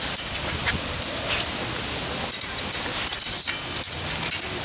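Fencing blades clashing in a bout: irregular sharp metallic clicks, some singly and some in quick runs, over a steady outdoor hiss.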